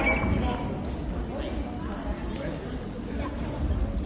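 Hall ambience in a large sports hall: faint, indistinct spectator chatter with a few soft knocks.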